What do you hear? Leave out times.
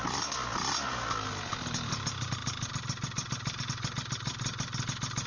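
Piaggio Zip SP scooter's two-stroke engine, fitted with a Malossi 172 cylinder kit, 35 mm Keihin PWK carburettor and PM Tuning PM59 expansion exhaust, warming up from a cold start.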